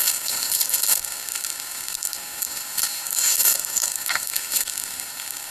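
Scattered small clicks, taps and rustles of wooden and plastic case panels and wiring being handled and fitted together by hand.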